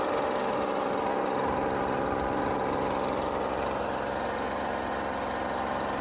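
Walk-behind gas lawn mower's small Briggs & Stratton engine running steadily at a constant speed.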